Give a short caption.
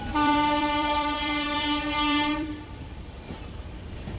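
A train horn sounds.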